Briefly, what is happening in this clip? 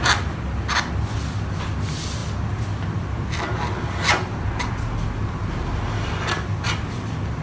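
Felt-tip pen writing on paper: short, irregular scratchy strokes as the letters are formed, faint, over a steady low hum.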